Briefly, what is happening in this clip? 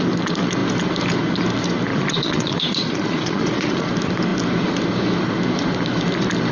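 A kitten lapping water from a stainless steel bowl: small irregular wet clicks, over a steady low hum.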